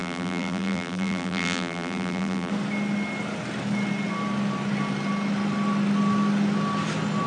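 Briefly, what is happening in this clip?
Delivery truck backup alarms beeping over a steady low drone.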